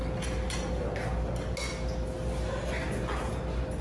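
Scattered light clinks of tableware, bowls and utensils knocking, over a steady low hum.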